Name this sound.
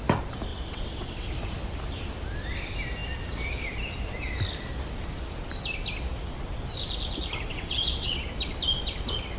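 bird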